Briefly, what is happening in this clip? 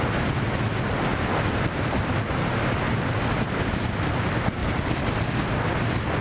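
Steady wind rushing over the microphone of a motorcycle at road speed, with the engine running underneath.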